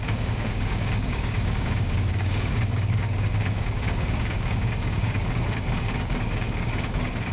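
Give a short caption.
Motorcycle engine idling steadily close by, a low even running sound with no revving.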